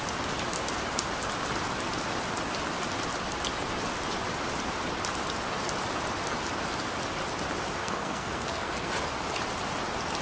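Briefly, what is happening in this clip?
Steady rain: an even hiss of rainfall with many small, sharp drop ticks scattered through it, and a few louder ones now and then.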